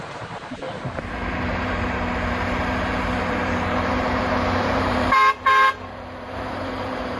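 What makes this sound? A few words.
truck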